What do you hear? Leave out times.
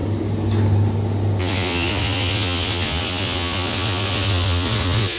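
Electric motors of a rice-husk-fuelled furnace running, its husk-feed drive and blower, with a steady low hum.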